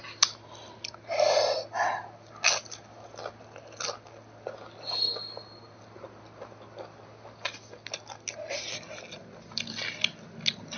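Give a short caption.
Close-miked eating sounds of rice with pakoda kadhi: chewing and mouth clicks.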